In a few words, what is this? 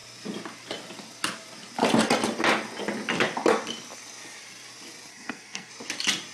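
toy train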